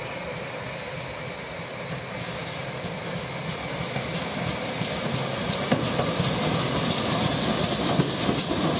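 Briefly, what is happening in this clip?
Steam locomotive No 6960 'Raveningham Hall', a GWR Modified Hall 4-6-0, approaching and passing close with its train.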